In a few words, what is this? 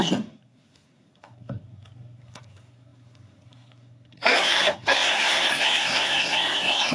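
cordless drill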